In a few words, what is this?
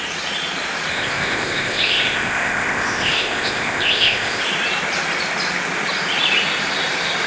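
outdoor ambience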